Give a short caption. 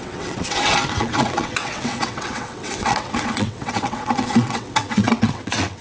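Power drill with a step drill bit cutting through the wall of a battery enclosure, a running motor under an irregular crackling chatter as the bit widens the switch hole.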